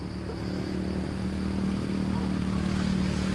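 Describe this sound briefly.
Steady high-pitched drone of insects in the jungle canopy.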